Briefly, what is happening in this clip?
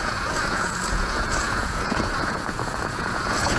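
FTX Ravine RC trail crawler driving over dirt and leaf litter: a steady motor and gear hum with tyre and ground noise.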